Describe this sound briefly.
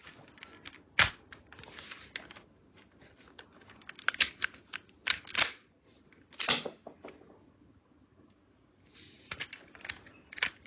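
Lego plastic pieces clicking and clattering as a small brick-shooting Lego pistol is loaded with bricks and worked by hand: many sharp, irregular clicks.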